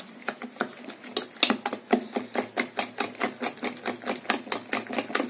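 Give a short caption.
Thick batter of soaked, ground dal being beaten vigorously in a bowl.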